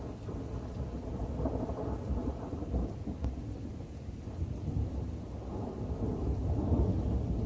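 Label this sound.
thunder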